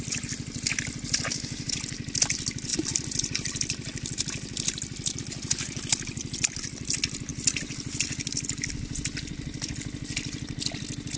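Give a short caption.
Water trickling and splashing steadily, with many small drips and ticks over a steady low hum.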